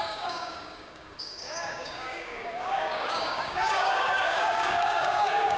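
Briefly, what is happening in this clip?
Basketball gym during a game: a basketball bouncing on the hardwood court under a mix of crowd and player voices echoing in the hall.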